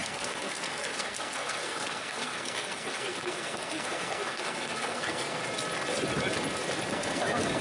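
Footsteps of a large pack of runners on a wet asphalt road, many overlapping footfalls, with indistinct voices that grow louder near the end.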